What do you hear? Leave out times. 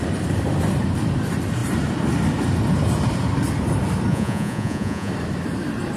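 Cars of a long CSX mixed autorack and intermodal freight train rolling past: a steady rumble of steel wheels on rail with many light clicks, swelling and easing slightly as the cars go by.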